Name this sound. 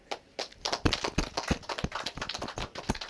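applause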